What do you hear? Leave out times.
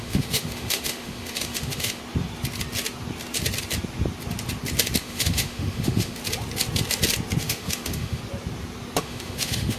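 A GuoGuan Yuexiao 3x3 speedcube being turned rapidly during a timed solve: a fast run of plastic clicks and clacks.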